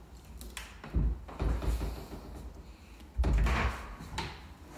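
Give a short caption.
Pair of hinged closet doors being unlatched and pulled open: a few knocks and rattles of the doors and their metal hardware.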